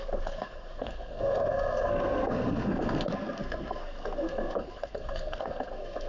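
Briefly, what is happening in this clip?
Muffled underwater rumble and water rush heard through a camera's waterproof housing as it moves through the sea, with scattered small clicks.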